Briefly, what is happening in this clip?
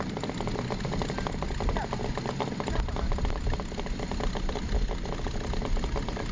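Old Japanese motorcycles riding slowly past, their engines running and revving with a steady exhaust rumble.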